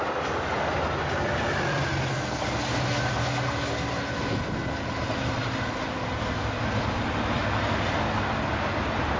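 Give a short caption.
Metra commuter train of bilevel passenger cars passing close by the platform.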